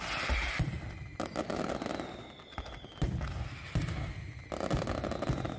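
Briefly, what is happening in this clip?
Pirotecnia del Mediterraneo aerial fireworks going off in a steady stream.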